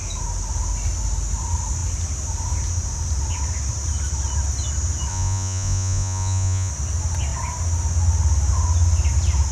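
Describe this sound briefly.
Forest ambience: a steady high-pitched insect drone.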